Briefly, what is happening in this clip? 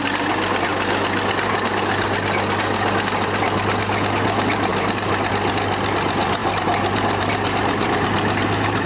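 Old crawler bulldozer's engine running steadily as the machine is driven.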